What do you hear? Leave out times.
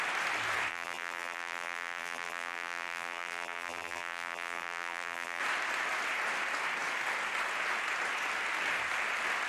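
Audience applauding steadily, one long, unbroken round of clapping.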